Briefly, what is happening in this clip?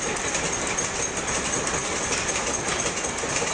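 Vintage stationary engines and exhibit machinery running together, a steady, dense mechanical clatter of rapidly repeating knocks.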